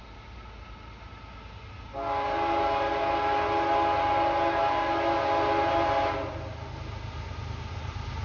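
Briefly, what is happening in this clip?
Approaching CSX diesel freight locomotive, a GE ES44AH, sounding its multi-chime air horn in two long blasts, a short one and a final long one: the long-long-short-long signal for a grade crossing. Under the horn.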